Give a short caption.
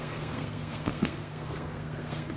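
Soft rustling and a few light knocks of two grapplers in gis shifting their weight on the mat, over a steady low hum.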